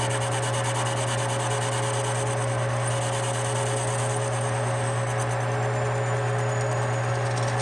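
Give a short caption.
Metal lathe running under power, turning an offset tool-steel cam held in a four-jaw chuck. It gives a steady low hum with a constant higher whine and a fine, rapid, even pulsing, unchanged throughout.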